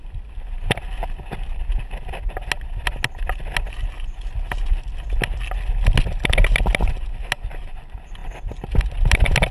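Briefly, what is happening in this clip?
Mountain bike rattling and clattering down a rocky, gravelly trail: tyres crunching over loose stone, with irregular knocks and rattles from the bike.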